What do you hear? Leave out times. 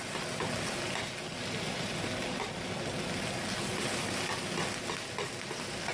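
Onions and tomato paste sizzling steadily in a frying pan while being stirred.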